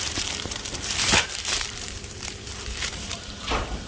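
Clear plastic bread bag crinkling and rustling close to the microphone in a run of irregular crackles, the loudest about a second in.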